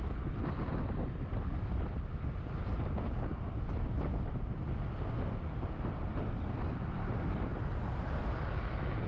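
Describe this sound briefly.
Steady, loud wind rumble on the microphone of a camera riding on a moving scooter, with the scooter's engine and road noise under it.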